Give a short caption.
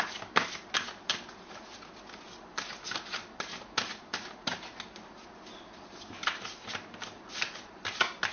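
A deck of tarot cards being shuffled by hand: a long run of quick, irregular card slaps and clicks.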